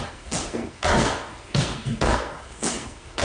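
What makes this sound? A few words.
chest tapping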